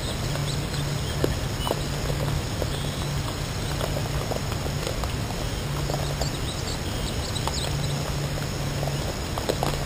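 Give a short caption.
Wild hogs feeding at a corn feeder: faint scattered clicks and rustles.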